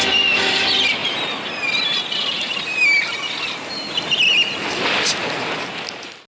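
A held closing chord dies away, leaving faint bird-like chirps over a low hiss. The sound cuts off completely about six seconds in.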